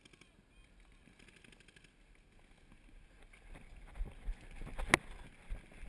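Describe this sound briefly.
Paintball markers firing in rapid strings of faint pops across the field.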